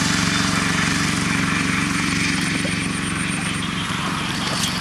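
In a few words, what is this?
engine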